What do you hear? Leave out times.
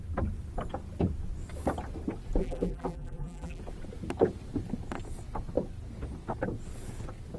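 Water sloshing and splashing at a boat's side in many small, irregular splashes as a small pike is held by the tail and moved back and forth to pump water through its gills, reviving it before release.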